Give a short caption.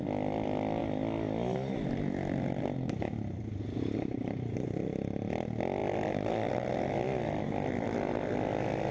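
Small single-cylinder four-stroke pit bike engine running hard under the rider, its pitch climbing and dropping again and again as it revs through the gears and backs off the throttle.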